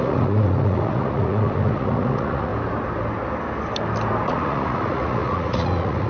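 Steady low drone of an idling engine. Several short, sharp snips of scissors cutting netting come from about halfway through to the end.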